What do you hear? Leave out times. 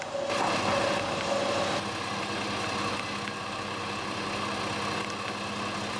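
Diesel railcar of the Kanto Railway Joso Line, single car 2404, running at a station platform.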